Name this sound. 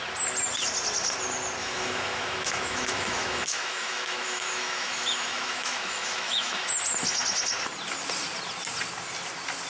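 birds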